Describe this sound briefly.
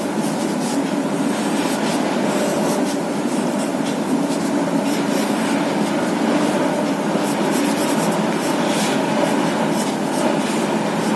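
A soft 10B graphite sketch pencil scratching across drawing paper in many short, quick shading and outlining strokes, over a steady background hiss.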